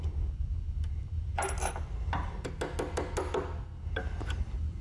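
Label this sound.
metal parts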